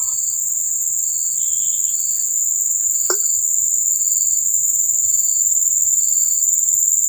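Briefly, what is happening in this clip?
Steady high-pitched insect drone from the forest.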